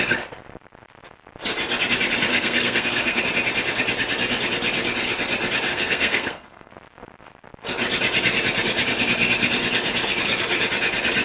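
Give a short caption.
Friction-fire drill.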